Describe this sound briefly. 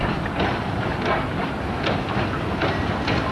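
Isle of Man Railway steam locomotive No. 11 Maitland, a Beyer Peacock 2-4-0 tank engine, moving slowly with its train over the rails. It gives a steady low rumble with irregular clicks and clanks from the wheels and couplings.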